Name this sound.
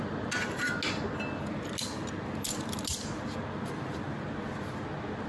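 locking clamp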